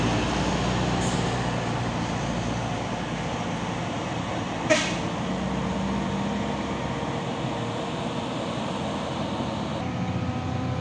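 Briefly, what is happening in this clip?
Heavy trucks' engines running, a steady low drone.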